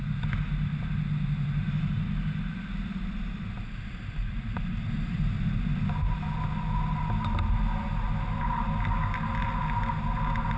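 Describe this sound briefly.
Wind rushing over the camera microphone during a tandem paraglider flight, a steady low rumble.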